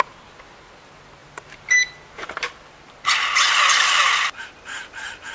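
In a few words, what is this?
RC car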